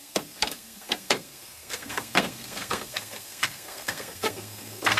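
Steel pry bar knocking and scraping against crystal-lined rock to work ametrine crystals loose from clay: an uneven run of sharp taps and clinks, two or three a second. A faint low hum sets in beneath about two seconds in.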